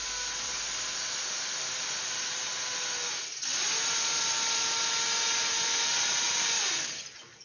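Corded electric drill running as it bores a hole into the wall. The motor dips briefly about three seconds in, runs on a little louder, then winds down near the end, followed by a short clatter.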